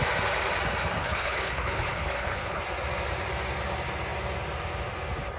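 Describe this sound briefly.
John Deere 8RX quad-track tractor working, pulling a Pottinger Terradisc disc harrow through stubble.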